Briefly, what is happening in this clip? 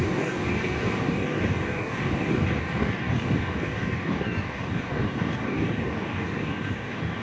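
City traffic heard from a moving bicycle: a steady rush of street noise.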